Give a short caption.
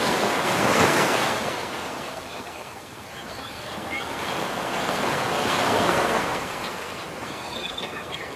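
Sea waves breaking on a shore.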